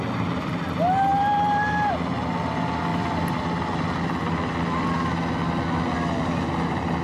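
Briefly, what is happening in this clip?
Helicopter droning overhead in a steady low hum. Over it, people in a crowd give several drawn-out whooping shouts.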